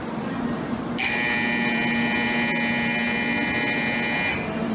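Station platform departure buzzer sounding one steady, continuous buzz for about three seconds, starting about a second in and cutting off sharply, signalling that a train's doors are about to close. A steady low hum runs beneath it.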